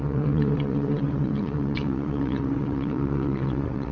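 Two people chewing chicken nuggets, with a few faint mouth clicks, over a steady low hum made of several held tones.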